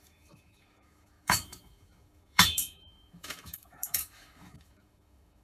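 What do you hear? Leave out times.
Screwdriver and metal parts of a Holley four-barrel carburettor clinking and knocking on a workbench during disassembly.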